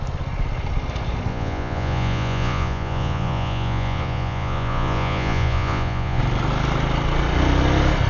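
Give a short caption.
Motorcycle engine running steadily while riding along, recorded from on board the bike.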